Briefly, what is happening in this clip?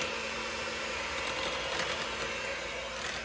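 Electric hand mixer running steadily, its beaters whisking thin cake batter in a glass bowl.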